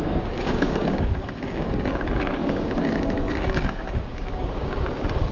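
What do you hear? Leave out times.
Riding an Okai ES400A electric scooter on city streets.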